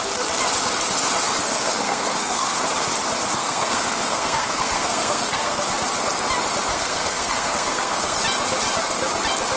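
Steady rain falling on a lake and the pines around it, an even hiss and patter with no let-up.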